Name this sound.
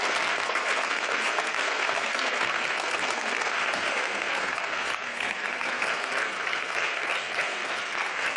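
applause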